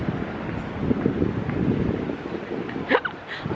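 Wind buffeting a handheld camera's microphone in an uneven low rumble. A short vocal sound about three seconds in, then a spoken word at the end.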